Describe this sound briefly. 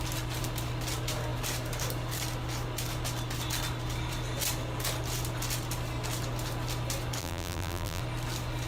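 Foil crinkling and a tint brush ticking against it as hair colour is painted onto a foiled section, giving light, irregular clicks over a steady low hum.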